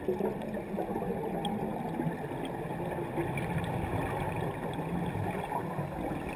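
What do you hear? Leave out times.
Underwater scuba ambience: a steady bubbling and gurgling of divers' exhaled air from their regulators, with a few faint clicks, swelling and easing in loudness.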